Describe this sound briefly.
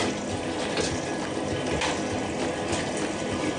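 Glutinous rice in seasoned liquid sizzling steadily in a frying pan as it is stir-fried with a wooden spatula, cooking down until the liquid is gone.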